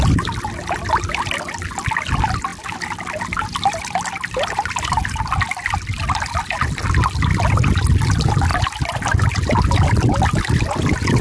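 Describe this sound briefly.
Shallow mountain stream trickling and bubbling over pebbles and rocks, with a dense patter of small splashes.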